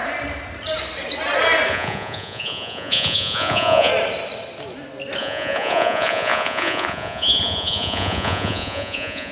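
Live basketball game sounds in a gym: the ball bouncing on the hardwood court and sneakers squeaking in short, high-pitched chirps, under indistinct shouts and chatter from players and spectators.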